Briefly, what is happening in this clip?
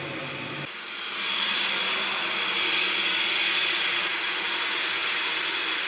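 Steady loud hiss of steam venting at a geothermal well.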